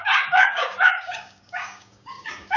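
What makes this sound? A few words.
dog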